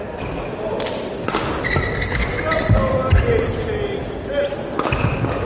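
Badminton rally: sharp racket strikes on a shuttlecock, four in all, spaced irregularly, with short shoe squeaks on the court floor between them.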